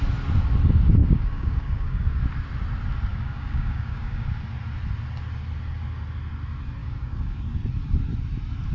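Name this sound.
wind noise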